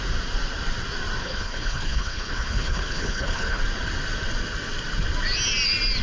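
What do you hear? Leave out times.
Indoor water park ambience: a steady wash of spraying fountains and splashing water echoing in a large hall, with distant voices in the mix.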